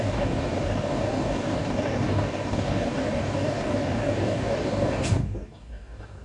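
Beko bPRO500 washing machine running a steady hum with water noise during its calibration cycle, cutting off abruptly with a click about five seconds in.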